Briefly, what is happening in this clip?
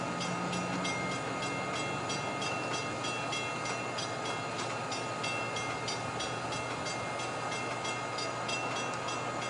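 Diesel locomotive engine running.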